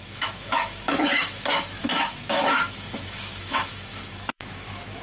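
A metal spatula scraping and stirring thick onion-tomato masala in a frying pan, about three strokes a second, over the sizzle of frying. The strokes stop about four seconds in, leaving the soft sizzle.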